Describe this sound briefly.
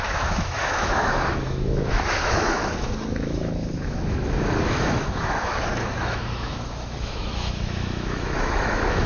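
Wind rushing over the microphone of a skier going downhill, with skis hissing and scraping over packed piste snow in irregular swells as the turns come and go.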